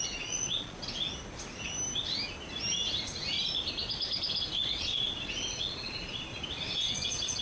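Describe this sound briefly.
A roomful of caged European goldfinches singing and twittering, many birds overlapping.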